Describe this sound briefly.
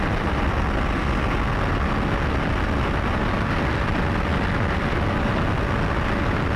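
Steady wind rush at highway speed over a 2023 Yamaha R1 sport bike, with the engine running underneath at cruising revs.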